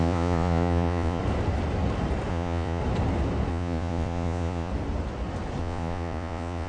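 Running noise of a train made up of a JR 205 series electric multiple-unit set hauled by an EF81 electric locomotive, rolling on the rails and fading steadily.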